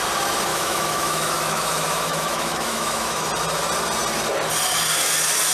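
Steady mechanical hum of a running motor, with a higher hiss joining about four and a half seconds in.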